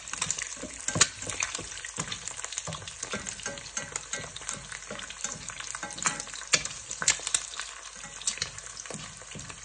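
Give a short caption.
Eggs frying in hot oil in a nonstick pan: a steady sizzle broken by frequent sharp crackling pops.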